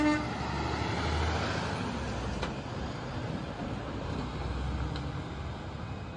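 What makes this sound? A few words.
truck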